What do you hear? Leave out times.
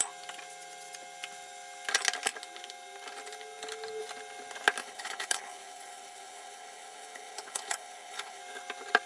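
Thin plywood panels knocking and clattering on a wooden workbench as they are handled and fitted together, over a steady hum.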